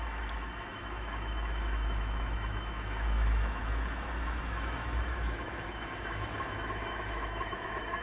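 Brushless geared 36V 250W front hub motor spinning a 20-inch wheel with no load at its top speed: a steady whirring hum with a thin steady whine, over a low rumble that is loudest in the first half.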